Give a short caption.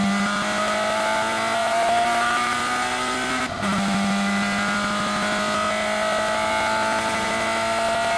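Hill-climb race car's engine at full throttle, heard from inside the cabin.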